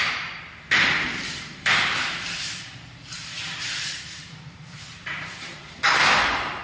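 Mason's steel trowel working on a cement floor: three sharp scraping strokes a second apart, then a pause and one more near the end, each loud at the start and trailing off.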